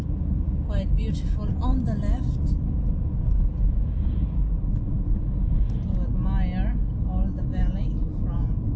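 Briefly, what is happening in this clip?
Steady low road and engine rumble heard inside a moving car's cabin while it drives along a winding road.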